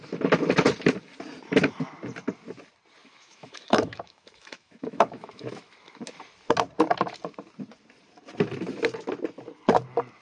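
Sheep at a plastic feed tub crunching compound feed pellets and knocking the tub, in irregular clusters of sharp knocks and crunches.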